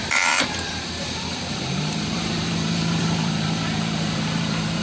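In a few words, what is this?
spin-art machine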